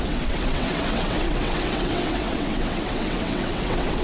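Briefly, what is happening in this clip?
Strong wind: a loud, continuous rush of wind that swells and eases in gusts over a low rumble.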